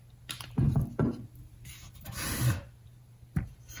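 Handling noise on a workbench: a plastic instrument-cluster housing and metal parts being picked up and set down. There are a few sharp knocks and clicks about a second in, a brief rustle in the middle, and two light clicks near the end.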